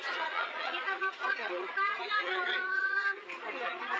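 Several people talking and chattering at once, with no clear words.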